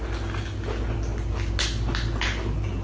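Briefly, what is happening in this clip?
Crisp crackles of a fresh lettuce leaf being folded and torn by hand: a dozen or so short, irregular snaps, over a steady low hum.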